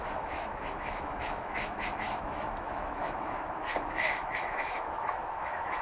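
Paintbrush bristles stroking thin acrylic paint across paper: a soft scratchy swish repeated in quick short strokes, about three or four a second.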